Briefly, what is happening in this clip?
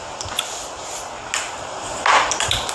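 A series of sharp clicks and taps.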